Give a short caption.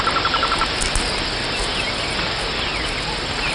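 Outdoor nature ambience.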